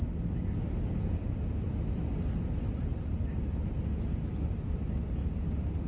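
Steady low rumble of an Airbus A319's cabin in the climb after take-off: jet engines and rushing air heard from a seat over the wing, with no change in pitch or level.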